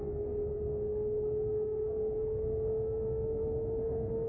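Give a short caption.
Running sound of a Sotetsu 9000 series electric train with a Hitachi IGBT VVVF inverter and right-angle cardan drive.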